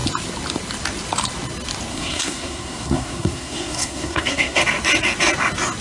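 Samoyed making soft mouth noises while being petted: quiet lip and tongue smacks, with a short run of rapid panting breaths about halfway through.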